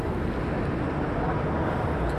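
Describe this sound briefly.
A live outdoor microphone feed cutting back in after a dropout, the sign of a brief transmission fault.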